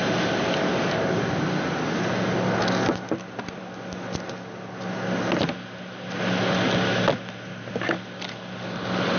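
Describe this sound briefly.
Steady drone of factory machinery with a constant hum.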